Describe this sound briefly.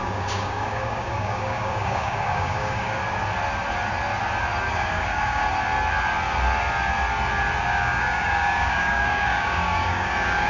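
Lindemann rotary attraction motor, a small pulsed-electromagnet motor, running unloaded mechanically with its coil's collapse energy dumped into a short circuit.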